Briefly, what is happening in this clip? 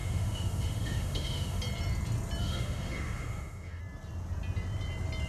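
Several cowbells ringing irregularly, their clangs at different pitches overlapping, over a steady low rumble.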